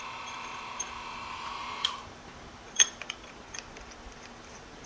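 A faint steady whine from the milling machine stops with a click about one and a half seconds in. A few light metallic clicks and taps follow as the tooling is handled in a tool change.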